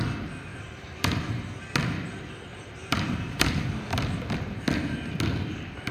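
Basketball bouncing on a hardwood gym floor, about seven sharp bounces at an uneven pace, each with a short echo from the hall.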